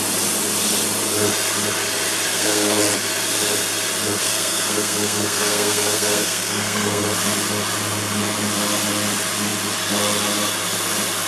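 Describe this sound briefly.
Kärcher electric pressure washer running steadily: its motor and pump hum under the hiss of the high-pressure water jet spraying a plastic sun lounger.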